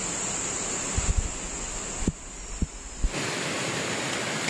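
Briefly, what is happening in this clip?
Steady forest ambience: a rushing, water-like noise with a high, steady insect drone over it. Both change abruptly at several cuts.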